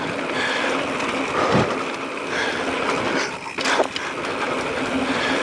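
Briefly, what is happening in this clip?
Mountain bike rolling fast down a dirt and rock singletrack: steady tyre-on-dirt rolling noise and the bike rattling, with sharp knocks as the wheels hit rocks and bumps.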